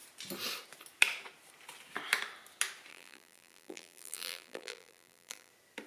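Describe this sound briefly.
Scattered clicks and light clinks of metal measuring spoons and a small vanilla extract bottle being handled over a blender jar.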